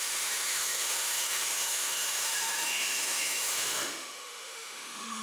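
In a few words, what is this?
angle grinder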